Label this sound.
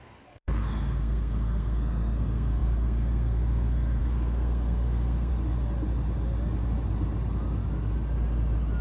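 siren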